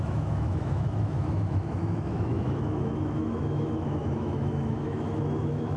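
Monster truck engine running loud at high revs. It is rough and noisy at first, then settles about two and a half seconds in into a steady note, with a high whine that rises and then holds.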